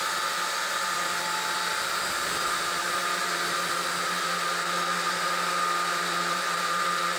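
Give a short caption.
Hand-held angle grinder running against steel, a steady high whine over constant grinding noise.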